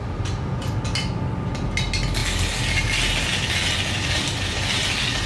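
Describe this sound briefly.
ALISKID stainless steel rotary grater cranked by hand.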